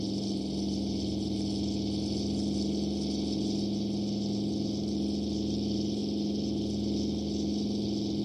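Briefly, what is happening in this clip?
Piston engine of a propeller fighter plane droning steadily in flight: one even low hum with a fast throb underneath.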